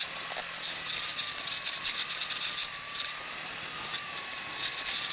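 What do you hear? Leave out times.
Motorcycle riding over a rough dirt track: dense rattling and crackling from the bumps and wind on the microphone over a faint, wavering engine note.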